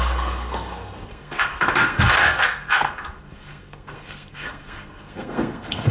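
A run of short knocks and clicks starting about one and a half seconds in, then a few more near the end.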